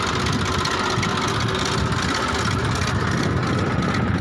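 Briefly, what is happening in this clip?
Farm tractor engine running steadily.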